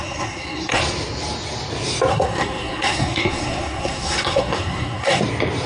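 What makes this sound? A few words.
rolling pin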